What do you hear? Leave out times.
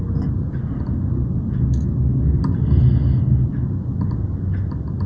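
Small, irregular clicks and brief scrapes of metal tweezer tips against a circuit board while a tiny surface-mount diode is nudged into place, over a steady low rumble.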